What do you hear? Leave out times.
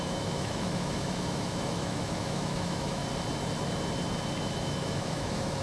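Daher Kodiak's Pratt & Whitney PT6A turboprop engine and propeller running steadily on final approach for landing, heard through the cockpit windshield: a low propeller drone under a high, thin turbine whine.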